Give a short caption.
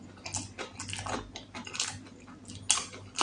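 A person chewing and biting mouthfuls of chicken biryani close to the microphone: wet mouth sounds with many short, irregular clicks.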